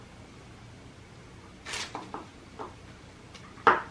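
A few light clicks and taps of forks and spoons against small cups as candies are dipped in melted chocolate, with a sharper click about two seconds in and the loudest near the end, over quiet room tone.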